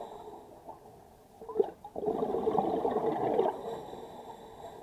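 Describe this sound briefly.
Scuba regulator exhaust.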